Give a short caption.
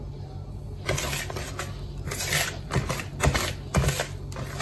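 A kitchen utensil stirring ingredients in a mixing bowl: irregular scraping and clinking strokes.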